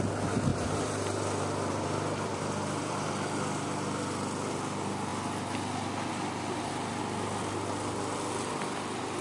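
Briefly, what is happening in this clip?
A small engine running steadily, a constant drone with no change in speed.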